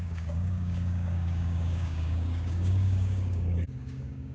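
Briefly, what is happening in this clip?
Off-road 4x4 engines working on a dirt trail. A steady engine note gives way to an engine revving up and down again and again while a wheel spins in the dirt.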